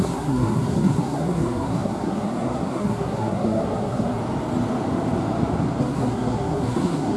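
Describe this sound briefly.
Keihan electric train pulling away and accelerating. Its traction motors whine in several tones that climb slowly and steadily in pitch over the rumble of wheels on rail.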